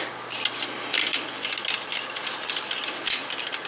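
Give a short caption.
Plastic parts of a snap-fit Gundam model kit clicking and tapping as an armor piece is handled and pressed onto the figure.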